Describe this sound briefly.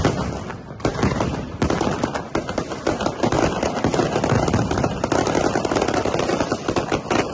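Fireworks and firecrackers going off in a dense, irregular string of crackles and pops, with some louder bangs among them.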